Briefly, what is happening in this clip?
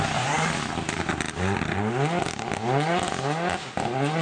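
Renault Clio rally car's engine revving hard under acceleration.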